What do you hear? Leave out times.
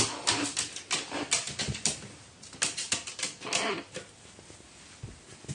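A crow's claws clicking and tapping on a wooden floor as it hops and scrambles after a toy, in quick runs of taps.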